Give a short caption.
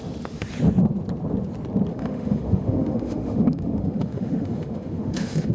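Long low rumble of thunder that swells and fades unevenly, over rain pattering steadily down.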